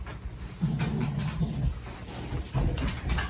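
A kitten calling: a low, quiet call about a second in, then a louder meow just before the end.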